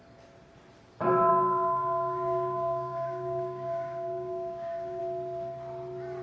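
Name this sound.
bell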